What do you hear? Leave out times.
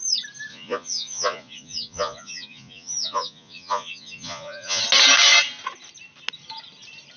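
Chickens in a coop calling.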